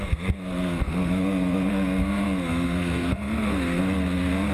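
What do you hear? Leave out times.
Honda CRF250R's single-cylinder four-stroke engine being ridden hard, revs rising and falling again and again with throttle and gear changes, under a steady rushing hiss.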